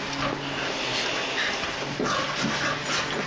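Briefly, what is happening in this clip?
A Keeshond and Finnish Lapphunds panting and scuffling as they play-wrestle.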